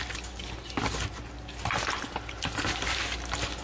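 A gloved hand squishing raw chicken wings through a wet egg-and-seasoning coating in an aluminum foil pan: irregular wet squelching, with a few sharper clicks about a second apart.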